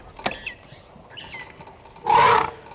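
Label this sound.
elephant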